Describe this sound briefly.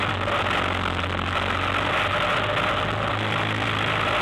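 Yamaha Big Bear 400 ATV's single-cylinder four-stroke engine running steadily while under way, a loud, even low note with no revving.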